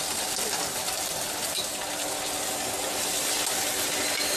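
Bok choy, bean sprouts and egg sizzling in a hot wok as they are stir-fried, with four sharp clinks of the metal ladle against the wok.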